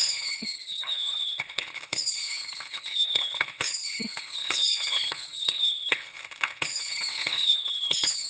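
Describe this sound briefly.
Repeating fireworks firing shot after shot.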